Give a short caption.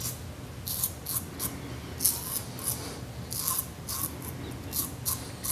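Parker 64S closed-comb double-edge safety razor, loaded with a Personna Prep blade, shaving stubble on the upper lip: faint, crisp scraping in quick short strokes that come in runs with a few brief pauses.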